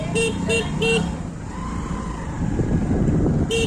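Vehicle horn honked in a rapid run of short beeps, about three a second, through the first second, then again near the end, over steady traffic and engine noise.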